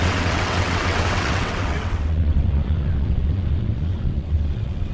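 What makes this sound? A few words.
rain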